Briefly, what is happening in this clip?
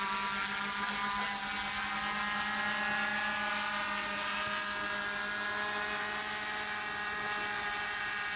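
DJI F450 quadcopter in flight: its motors and propellers give a steady, multi-toned whine that drifts slowly in pitch.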